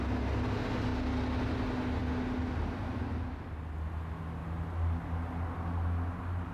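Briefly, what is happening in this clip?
Steady low rumbling noise with a hiss over it and a few low steady hums, of the kind that passing traffic or a train makes.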